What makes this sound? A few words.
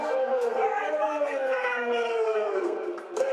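man shouting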